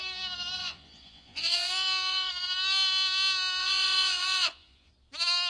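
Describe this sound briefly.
A lamb bleating: a series of about nine separate baas with pauses between them.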